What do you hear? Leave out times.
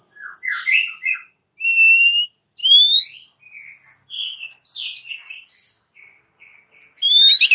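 White-rumped shama (murai batu) singing in bursts of varied phrases with short pauses between.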